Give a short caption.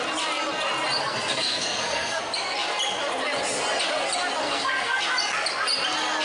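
Busy basketball hall with several games going at once: basketballs bouncing, sneakers squeaking on the court and many people talking over one another, a steady din without pauses.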